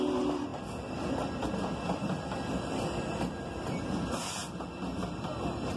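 A chime train whistle held from the start and cutting off about half a second in, then the steady rumble and clatter of the passing train's wheels on the rails, with a short hiss about four and a half seconds in.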